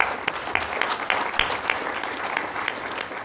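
Audience applauding, with one pair of hands clapping close to the microphone about three times a second over the softer clapping of the rest. The applause dies away near the end.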